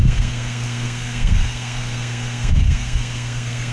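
Steady low electrical hum in the recording, broken by three short, dull low thumps about a second and a quarter apart.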